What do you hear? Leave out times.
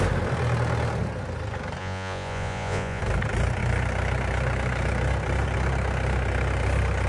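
Mahindra 415 DI tractor's diesel engine running steadily while hauling a loaded trailer of stones.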